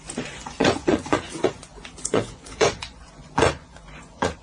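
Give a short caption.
Kitchen utensils knocking and tapping against a plastic blending beaker as the cheese mixture is knocked and scraped off.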